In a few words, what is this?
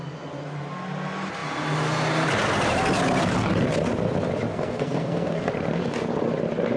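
rally car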